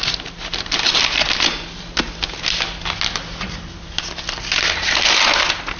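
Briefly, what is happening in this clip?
A paper envelope being slit open with a letter opener and handled: paper rustling and tearing in short, irregular bursts.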